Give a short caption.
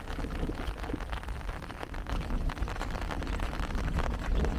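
Rain falling, a dense haze of many small drop ticks, over a steady low rumble.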